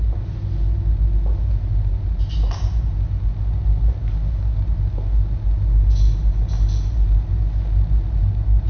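Steady low rumble, with a few faint clicks and short hissing bursts about two seconds in and again around six seconds in.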